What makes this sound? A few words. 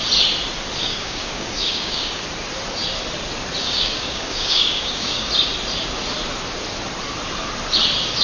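bird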